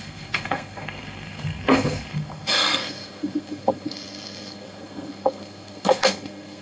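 Small objects handled on a desk: a tube of silicone sealant and tools picked up, squeezed and set down, giving a scattering of sharp clicks and taps and a few brief rustles over a faint steady hum.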